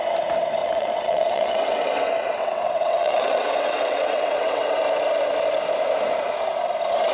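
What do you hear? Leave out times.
Hydraulic RC Volvo L250G wheel loader working its block grapple: a steady whine from its pump and motors, the pitch rising and falling as it lifts and sets a stone block.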